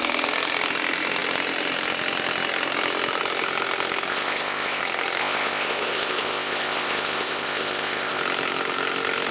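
Milwaukee M12 Fuel Stubby impact wrench, fitted with a quarter-inch hex collet, hammering steadily as it drives a long screw into dense hardwood end grain: a fast, even impact rattle over the motor's hum. The motor sounds slow.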